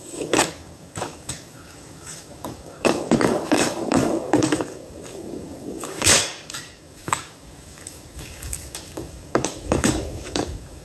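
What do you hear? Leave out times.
Hockey stick blade clacking and scraping on a homemade shooting pad as shots are taken, with the thunks of pucks or balls being struck. The sharp hits come in clusters with short pauses between them.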